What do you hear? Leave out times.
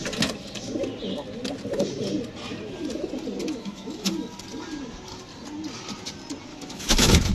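Chinese owl pigeons cooing in low, rolling, repeated calls.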